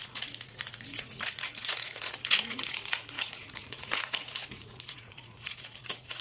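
Foil Yu-Gi-Oh booster pack wrapper crinkling in the hands as it is torn open along the top strip, a dense run of sharp crackles that thins out toward the end.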